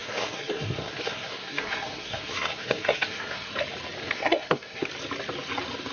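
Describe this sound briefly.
Kitchen tap running into a stainless steel sink while plastic sippy cups are rinsed under it, the water splashing off the cups. Scattered knocks.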